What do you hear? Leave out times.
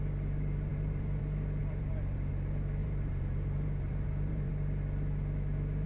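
Ferrari 458 Speciale's V8 idling steadily while the car stands still, heard from inside the cabin as a low, even drone.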